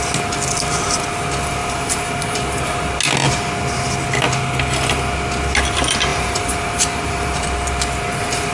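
Small clicks and knocks of felt-tip pens being handled: capped, set down on a wooden desk and picked up. The loudest is a sharp clatter of clicks about three seconds in, with a few lighter clicks after it, over a faint steady hum.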